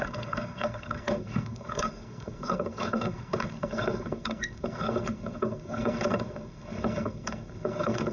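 Small irregular metal clicks and ticks of a T-handle hex key turning a screw into the handle of a Blitzfire firefighting monitor, a few per second, with one sharper click about a second in.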